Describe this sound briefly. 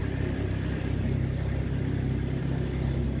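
A vehicle engine running steadily at low revs: a low, even hum with a haze of road noise.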